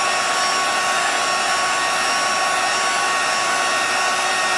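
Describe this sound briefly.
Handheld craft heat gun blowing steadily, a constant rush of air with a thin, steady whine, drying and pushing wet alcohol ink across a resin-coated tumbler.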